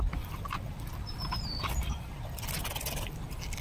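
Knife and fish being handled on a plastic cutting board while filleting: scattered knocks, taps and scrapes, the loudest a thump just after the start.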